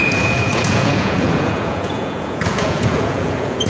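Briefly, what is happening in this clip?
Volleyball play.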